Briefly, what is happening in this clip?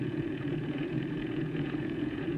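Steady low rumble and hum from a bicycle ride at walking pace, picked up by a bike-mounted camera's microphone, even throughout with no distinct clicks or knocks.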